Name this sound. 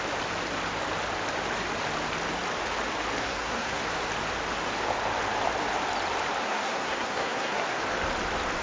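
stream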